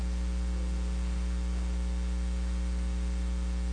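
Steady low electrical mains hum with its higher overtones, unbroken and unchanging.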